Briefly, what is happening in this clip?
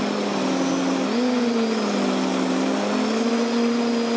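Octocopter drone's electric motors and propellers humming steadily, picked up by its onboard camera.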